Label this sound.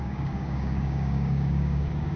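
car interior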